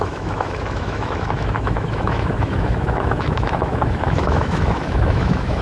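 ATV engine running as the quad rides along a rough dirt track, a steady low rumble with scattered clicks and knocks from the bumps and wind on the microphone.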